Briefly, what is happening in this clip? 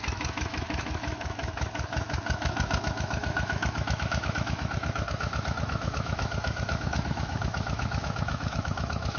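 Kubota walking tractor's single-cylinder diesel engine running steadily with fast, even exhaust beats while it pulls a disc plough through paddy mud.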